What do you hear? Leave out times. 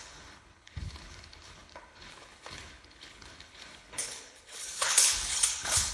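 Steel training swords clinking and scraping against each other in the bind, with thuds of bare feet stepping on a wooden floor.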